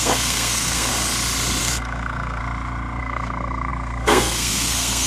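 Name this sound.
airbrush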